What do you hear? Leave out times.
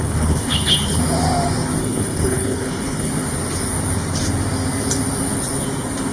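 Natural outdoor ambience: a steady high-pitched insect drone.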